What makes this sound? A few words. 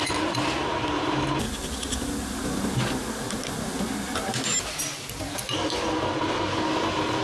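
bolts and nuts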